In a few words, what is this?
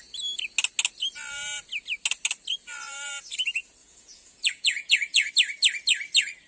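myna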